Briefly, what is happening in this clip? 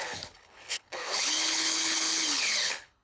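Cordless drill boring a starting hole into a softwood block.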